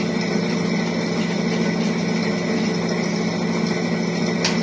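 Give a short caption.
Steady room hum with a few faint clicks from a homemade rubber-band rolling toy as its stick is wound, twisting the rubber band inside the plastic container.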